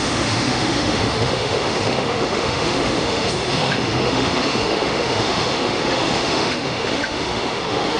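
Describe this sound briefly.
JR Freight EF210 electric locomotive and its long train of container wagons passing close by.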